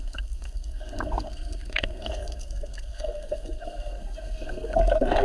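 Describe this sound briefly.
Water sloshing and gurgling around a camera held at the waterline, muffled with a low rumble.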